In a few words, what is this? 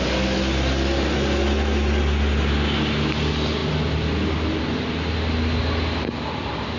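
vehicle engine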